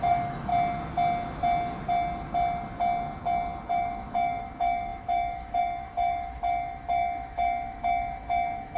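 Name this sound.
train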